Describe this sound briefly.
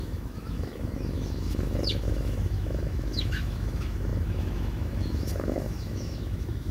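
Domestic cat purring close to the microphone while being stroked.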